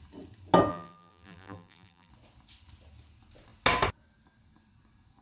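Cookware clattering: a knock at the start, a metal clank that rings briefly about a second in, and a short harsh clatter about four seconds in, over a faint frying sizzle that cuts off abruptly right after it.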